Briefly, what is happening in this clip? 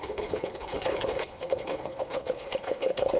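Hand-pumped hydraulic shop press working as it pushes a tapered roller bearing onto a differential drive pinion.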